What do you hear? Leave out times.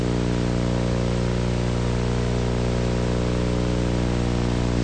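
Steady low electrical hum with a buzzy stack of overtones, under an even hiss.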